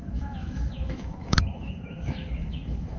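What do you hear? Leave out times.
Outdoor riverbank ambience: faint bird chirps over a steady high-pitched whine and a low rumble.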